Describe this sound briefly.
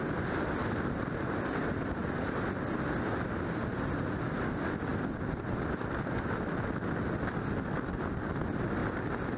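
Steady wind noise on the microphone of a hood-mounted camera, with tyre and road noise from a car driving along a paved highway. It holds level throughout, with no single event standing out.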